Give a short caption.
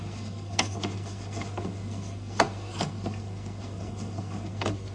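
Desktop RAM modules being handled and pressed into their motherboard slots: scattered clicks and knocks, a few of them sharp, over a steady low hum.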